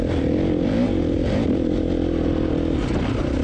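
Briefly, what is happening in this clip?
Kawasaki KX450F dirt bike's single-cylinder four-stroke engine running under way while ridden, its revs rising and falling continuously with the throttle.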